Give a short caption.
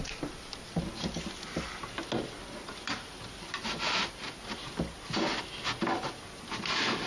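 A hand handling small objects in a miniature room: scattered light taps, clicks and rubbing.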